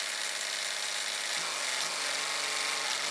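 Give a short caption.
Oliver tractor's engine running on the hand throttle while its front loader lifts a heavy load.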